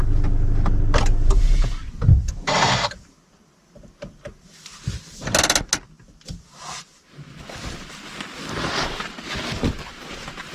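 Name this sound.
car, handling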